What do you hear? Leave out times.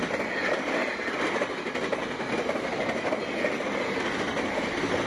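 Double-stack container cars of a fast intermodal freight train passing close by: steady, loud rolling noise of steel wheels on the rails, with no locomotive heard.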